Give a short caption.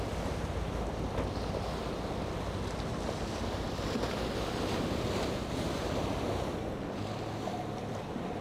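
Offshore performance powerboat's engines running with a steady deep drone.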